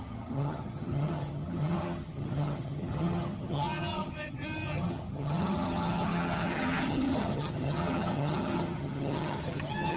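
Mini jet boat's engine revving up and dropping back again and again in quick succession, with one longer hold at high revs around the middle.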